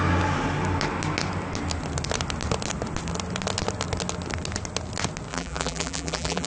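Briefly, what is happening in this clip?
Burning wooden garden shed crackling and popping.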